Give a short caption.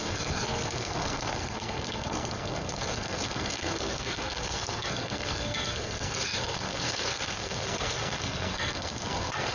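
Beaten egg sizzling on a hot flat-top griddle, with occasional scrapes and clicks of a metal spatula.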